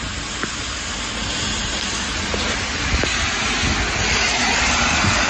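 Rain falling on a town street while a car drives past on the wet road, its tyre hiss swelling toward the end, with a few sharp taps close by.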